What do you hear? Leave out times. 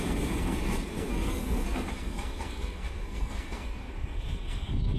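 Electric suburban multiple-unit train passing, its wheels clattering rapidly over the rail joints.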